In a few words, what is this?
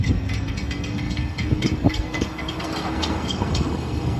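crossing bell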